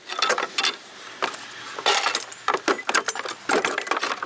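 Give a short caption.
Steel pallet buster prying deck boards off a wooden pallet: a dense, irregular run of sharp metal-on-wood knocks and clanks, with the wood creaking as the nailed boards lift away.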